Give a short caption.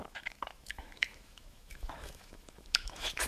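Close-miked mouth sounds of eating soft durian flesh: wet lip smacks and chewing clicks.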